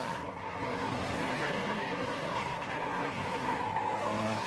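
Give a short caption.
A car doing donuts.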